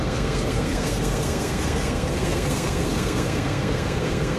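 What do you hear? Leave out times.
Freight train of boxcars rolling past, steel wheels on rails giving a steady rumble and clatter.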